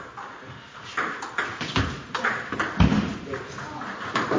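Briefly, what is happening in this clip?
Table tennis balls clicking off bats and table tops in rallies, many short ticks through the whole stretch, from the near table and neighbouring tables, over background voices.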